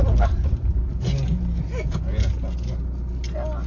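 Cabin noise of a Maruti Suzuki S-Cross. A loud low rumble from the car on the move drops about a second in as it slows to a stop, then settles into a steadier, quieter engine idle.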